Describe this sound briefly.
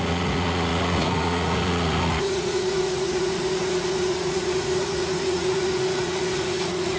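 Firewood processing machine running: a steady mechanical hum with a constant tone and short knocks now and then. The sound changes abruptly several times.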